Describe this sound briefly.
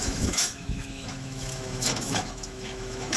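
Cotton module builder working.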